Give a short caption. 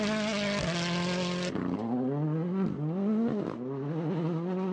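Several rally cars in turn driving flat out on loose gravel, each engine revving up and dropping back at gear changes, over a hiss of tyres and thrown gravel. The sound is loud and switches abruptly from one car to the next a few times.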